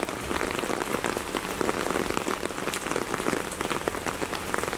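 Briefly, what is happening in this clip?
Steady heavy rain falling, with many sharp ticks of individual drops striking nearby surfaces.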